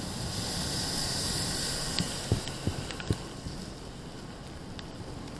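Muffled hiss of tyres on wet asphalt, swelling for about two seconds and then fading, with a few light clicks near the middle.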